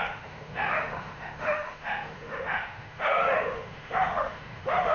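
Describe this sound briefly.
Flat spatula stirring and scraping a thick vegetable curry in a metal kadai.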